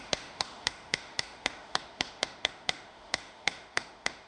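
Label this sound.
hammer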